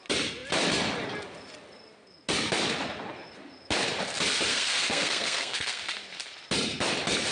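Fireworks and firecrackers going off: sharp loud bangs a second or two apart, each fading away slowly, with smaller crackles between them. Near the end comes a quick run of cracks and pops.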